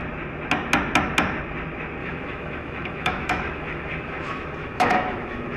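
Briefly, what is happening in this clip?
A steady forge drone.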